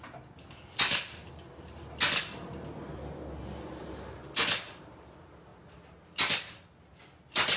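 Kamsin K-SC7C 15-gauge pneumatic C-ring gun firing six times, a sharp snap at each shot, one to two seconds apart, with a quick double shot near the end. Each shot crimps a C-ring shut, fastening pieces of chicken wire together.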